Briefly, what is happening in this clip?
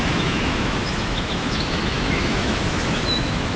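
Pine forest ambience.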